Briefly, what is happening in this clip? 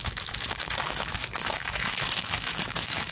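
Plastic shrink-wrap being torn and peeled off a Blu-ray case by hand: a long run of crinkling and tearing with a few sharp clicks.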